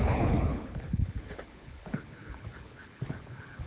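Soft footsteps on a paved road, a handful of light irregular steps. Wind noise on the microphone dies away in the first second.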